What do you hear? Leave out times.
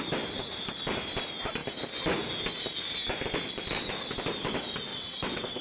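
Fireworks and firecrackers going off close by: dense, rapid crackling and popping throughout.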